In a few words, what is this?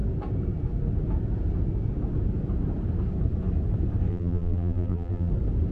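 subway train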